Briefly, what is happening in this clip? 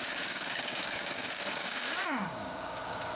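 Air-powered wrench with a half-inch socket running in three long runs as it spins out the sump cover bolts of a Briggs & Stratton single-cylinder OHV Intek engine. Each run ends with a falling whine as the tool winds down.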